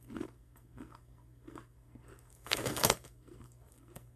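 A person chewing thin, crispy Cheez-It Snap'd cheese crackers: soft, irregular crunches, with one louder, brief noise about three seconds in.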